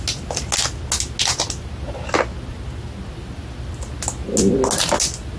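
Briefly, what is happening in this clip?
Clear plastic shrink wrap on a sealed box of 5.25-inch floppy disks crinkling as the box is handled, in short irregular bursts, with a few sharp clicks of the box being set down or gripped.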